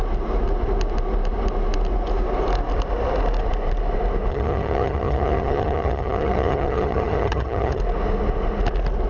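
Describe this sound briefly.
Steady wind noise buffeting a handlebar-mounted camera's microphone, with tyre and road rumble from a road bike rolling at speed on asphalt.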